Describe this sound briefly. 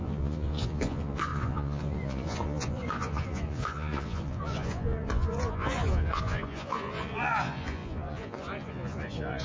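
Pickleball rally.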